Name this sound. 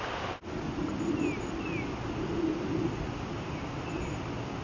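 wind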